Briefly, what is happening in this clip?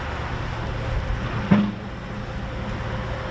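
Choppy sea washing in, with wind gusting across the microphone; a few sharp thumps stand out.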